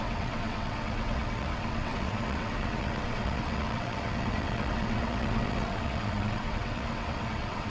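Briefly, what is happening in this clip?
Heavy wrecker's diesel engine running steadily under load as the overturned tanker is winched upright.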